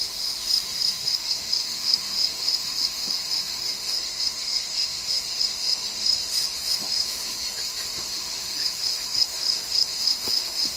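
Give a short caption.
Insects singing in a high, shrill chorus.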